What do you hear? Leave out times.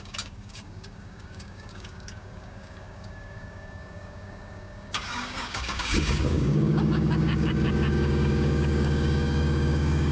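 Chevrolet 150's engine being started: a stretch of clicks and key handling.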